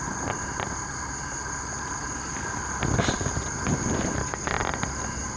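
Night insects trilling steadily in a high, even chorus, with a few light rustles and clicks close by.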